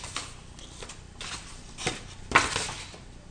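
Sheets of paper rustling as they are handled and leafed through, in several short bursts, the loudest about two and a half seconds in.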